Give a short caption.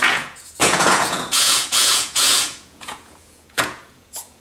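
WLtoys K969 1/28-scale 4WD RC drift car's brushed motor and gear drivetrain whirring in four bursts of throttle, the last the longest.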